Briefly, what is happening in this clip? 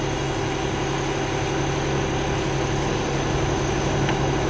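Heavy diesel engine running at a steady idle: a continuous low drone with constant tones above it, unchanging throughout.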